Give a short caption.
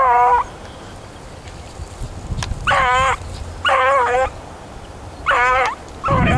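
A hunting hound baying.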